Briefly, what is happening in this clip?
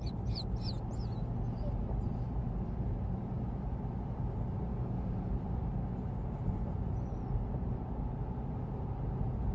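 A car's engine and road hum heard inside the cabin.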